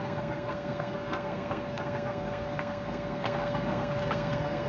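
Water boiling hard in a pot of noodles being stirred with wooden chopsticks: steady bubbling with many small pops and clicks, over a constant single-pitched hum.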